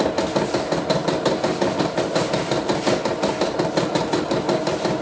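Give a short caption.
CNY E960 computerized embroidery machine stitching a design at a steady, rapid needle rate, its speed set to 650 stitches a minute, with a sharper click now and then.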